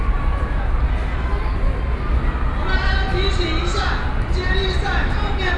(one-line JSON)
{"title": "新生公園, Taipei EXPO Park - Walking through the park", "date": "2014-02-15 15:06:00", "description": "Walking through the park, Jogging game, Binaural recordings, ( Keep the volume slightly larger opening )Zoom H4n+ Soundman OKM II", "latitude": "25.07", "longitude": "121.53", "timezone": "Asia/Taipei"}